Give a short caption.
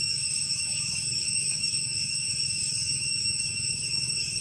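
Steady, high-pitched insect drone of the kind cicadas make, holding one unchanging whine with no breaks, over a low rumble.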